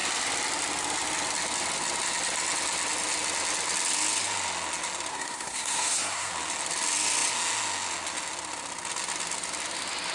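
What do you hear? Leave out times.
1927 Ford Model T rat rod's engine running through open exhaust headers as the car drives slowly.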